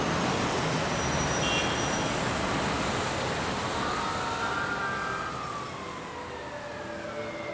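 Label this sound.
siren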